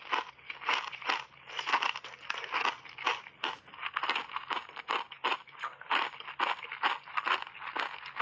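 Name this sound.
ice chewing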